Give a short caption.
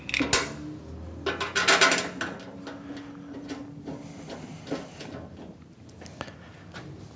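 Scattered small metallic clicks, taps and clinks from hands working the sheet-metal end cover of a Grizzly G0602 lathe, closed over its pulleys and change gears.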